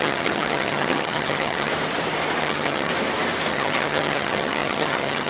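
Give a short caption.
Steady rain sound: a soft, even hiss with faint scattered ticks like drops.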